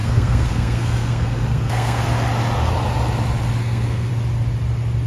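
Medical helicopter's rotors and engine droning steadily as it comes in to land on a rooftop helipad.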